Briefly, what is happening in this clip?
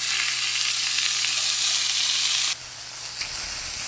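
Korean beef striploin and shiitake mushroom pieces sizzling on a hot round grill pan: a steady hiss.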